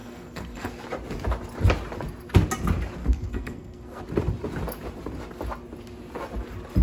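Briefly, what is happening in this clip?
Husky and shepherd-Labrador mix puppies play-fighting on a fabric tent: irregular scuffling, thumps and paw scrabbling.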